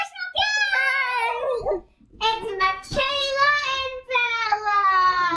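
Young girls singing in high voices, in short held phrases, ending in one long note that slides slowly down near the end.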